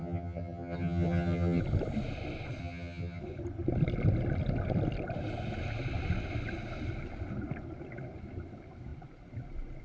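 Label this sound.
underwater water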